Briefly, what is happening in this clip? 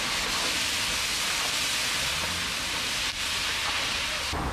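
Chunks of meat sizzling in hot oil in a large cast-iron kazan over a wood fire, with the pieces stirred through the oil.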